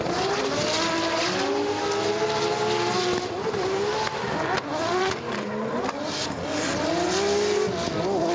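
A turbocharged BMW M3 E46 and a second drift car sliding in tandem. Their engines rev up and down in repeated throttle blips over the hiss and squeal of spinning tyres.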